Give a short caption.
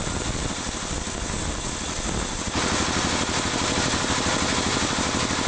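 Band sawmill running, its blade cutting through dry teak wood.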